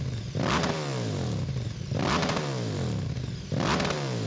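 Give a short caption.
KTM 1290 Super Duke R's V-twin with an Akrapovič exhaust, revved at a standstill.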